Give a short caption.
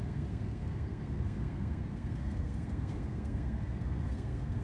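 Steady cabin rumble of an Airbus A350-1000's Rolls-Royce Trent XWB engines at takeoff power, with airflow noise, heard from inside the passenger cabin as the jet leaves the runway and climbs.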